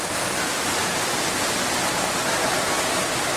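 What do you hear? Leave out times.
Steady rush of falling water, as from a waterfall, with faint voices underneath.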